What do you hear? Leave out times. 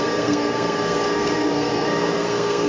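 Surface grinder running: a steady machine hum with a regular pulse, and flood coolant splashing while the wheel grinds hardened tool-steel cam followers.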